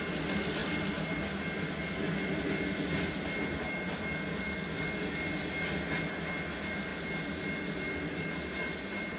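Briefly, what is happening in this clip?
Empty coal hopper cars rolling past on the rails with a steady rumble and clatter.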